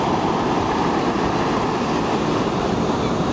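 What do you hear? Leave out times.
Sea waves breaking and washing up the shore in a continuous loud rush, with wind on the microphone.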